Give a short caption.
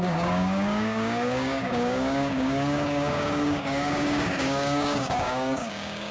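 Honda Civic engine revving hard, its note climbing steadily while the front tyres spin and squeal in a burnout.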